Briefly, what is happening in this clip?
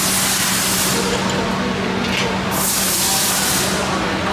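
Protective plastic film being peeled off a laser cutter's lid, giving four long rasping hisses, over a steady low hum.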